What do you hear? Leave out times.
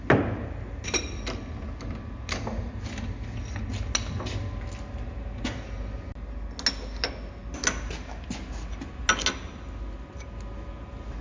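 Lathe setup work: repeated sharp metal clanks, knocks and clicks as a steel slug is clamped in the lathe chuck and tooling is fitted, over a steady low hum.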